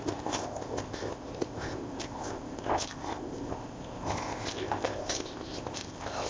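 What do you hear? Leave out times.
Close-miked mouth sounds of a person biting into and chewing a grilled, sauce-coated mushroom.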